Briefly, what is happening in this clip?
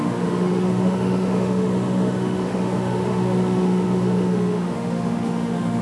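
Cessna light aircraft's engine and propeller droning steadily, heard from inside the cockpit on final approach.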